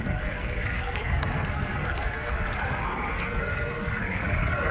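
Distant helicopter in flight: a steady drone of rotor and engine, with an uneven low rumble underneath.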